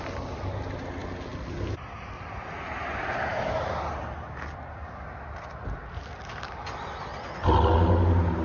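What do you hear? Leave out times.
Ram 1500's 5.7 L Hemi V8 through a Corsa cat-back exhaust.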